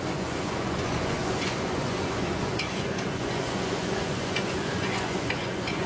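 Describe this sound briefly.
Oyster omelette frying on a large flat pan, a steady sizzle with a metal spatula scraping and clicking against the pan again and again.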